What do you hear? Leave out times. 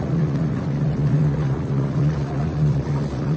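Steady low drone of a large passenger ship's engines carried across open water, with waves washing against concrete breakwater blocks.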